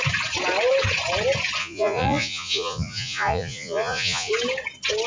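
A person's voice repeating short sung syllables, "na na na", about two a second, over a steady hiss.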